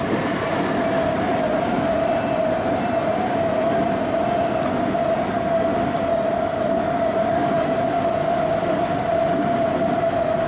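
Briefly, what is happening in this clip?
Alstom X'trapolis electric suburban trains running, a low rumble under a steady high whine.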